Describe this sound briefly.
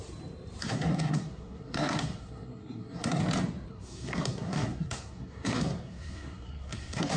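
Hand-operated plastic-bottle compacting mechanism on a sheet-metal waste trolley being worked stroke by stroke.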